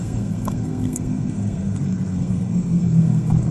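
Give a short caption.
A steady low hum inside a car cabin, with a few faint clicks.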